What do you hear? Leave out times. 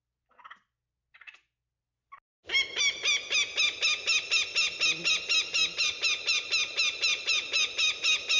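Animal calls one after another.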